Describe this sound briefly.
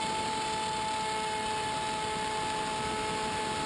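Onboard sound of a Multiplex EasyStar electric RC plane in flight.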